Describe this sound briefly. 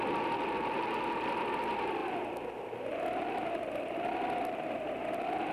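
A steady hiss with a wavering whine over it, its pitch drifting slowly up and down and dipping a few times.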